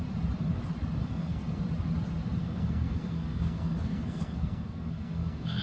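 Steady low outdoor rumble with a constant low hum, and a brief high chirp near the end.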